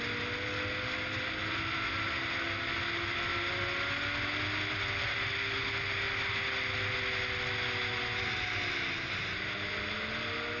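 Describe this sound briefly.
Snowmobile engine running at speed, its pitch rising and falling as the throttle changes, with wind rushing over the helmet-mounted microphone.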